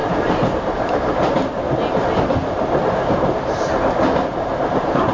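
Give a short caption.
Running noise heard inside an electric multiple-unit train travelling at speed: a steady rumble of wheels on the track with scattered clicks.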